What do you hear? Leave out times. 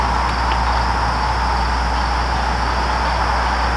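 Late-summer evening chorus of crickets and other insects, a steady high-pitched trill.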